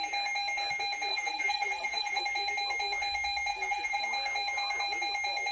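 Weather alert radio's alarm going off: a steady tone with a second, higher tone alternating rapidly in pitch over it. It signals an incoming emergency alert broadcast. Faint voices run underneath.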